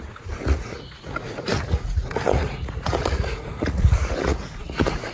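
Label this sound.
footsteps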